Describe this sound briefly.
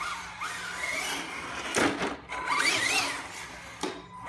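ECX Torment 1/10-scale electric RC truck driven hard on a concrete floor. Its motor and gears whine up and down with the throttle while the tyres squeal and scrub through donuts.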